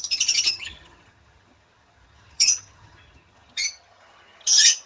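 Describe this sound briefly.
Small parrots calling: sharp, high chirps and short squawks, singly and in quick runs.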